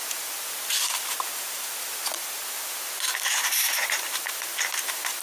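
Light rustling and scraping with a few small clicks: handling noise as the camera is moved about. There is a short scratch about half a second in and a longer rustle a little past the middle, followed by several sharp little clicks.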